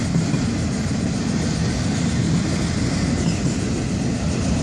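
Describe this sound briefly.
Freight cars of a Florida East Coast Railway train rolling past: a steady rumble of steel wheels on the rails.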